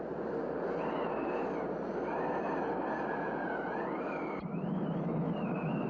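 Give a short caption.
Thunderstorm wind and rain, with the wind whistling in tones that waver up and down.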